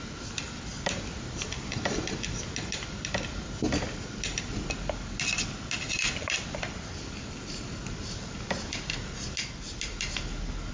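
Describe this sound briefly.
Scattered light clicks and small metallic ticks of a hand tool tightening the bolts of a drone frame. The bolts are growing stiffer as the plates pull together.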